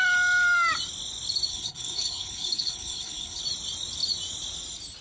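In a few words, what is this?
rooster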